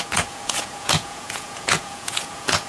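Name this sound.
trading cards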